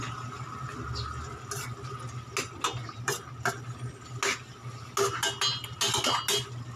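Metal spoon stirring squid in a stainless steel pot, clinking and scraping against the pot's side: a run of about a dozen sharp clinks from about two and a half seconds in until about seven, over a steady low hum.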